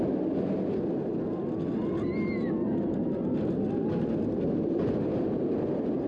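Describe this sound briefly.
Bolliger & Mabillard steel roller coaster train running at speed through its elements: a steady roar of wheels on the steel track mixed with wind rushing over the onboard camera.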